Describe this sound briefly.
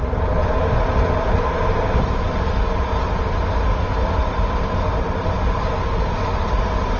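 Car driving at a steady speed: a deep road rumble under an unchanging engine and tyre drone.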